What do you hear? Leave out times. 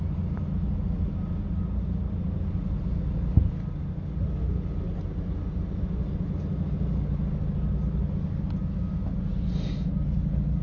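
Scania R truck's diesel engine idling steadily, a low even hum.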